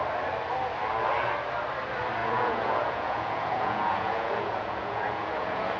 British Motorcycle Grand Prix 2004 ... Race ... stereo one point mic to mini-disk ... commentary ...